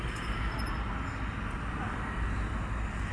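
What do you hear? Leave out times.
Steady low rumble with a hiss of background noise, with no distinct event standing out.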